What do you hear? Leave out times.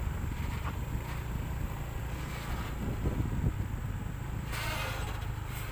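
Heavy tractor-trailer rig hauling an excavator on a lowboy trailer rumbling along slowly over a rough road.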